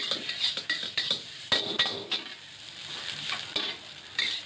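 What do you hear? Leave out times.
Two metal ladles clanking and scraping against a steel wok as fried rice is stir-fried, in quick irregular strokes with brief lulls, over a frying sizzle.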